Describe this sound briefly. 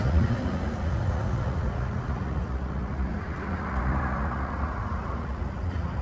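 Steady motor-vehicle noise: a car's engine hum and road rumble.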